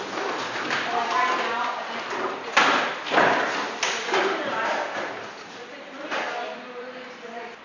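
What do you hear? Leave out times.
Several children's voices chattering and calling out at once in a large echoing room, with a few sharp thumps.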